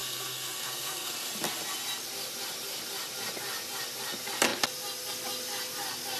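Steady hiss of workshop background noise with a few sharp clicks and knocks of tools being handled on a wooden workbench; the loudest, a quick pair of knocks, comes about four and a half seconds in.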